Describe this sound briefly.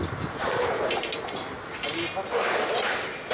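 Indistinct voices of workers talking, with scattered knocks and clatter from hand work on a plywood deck laid with rebar.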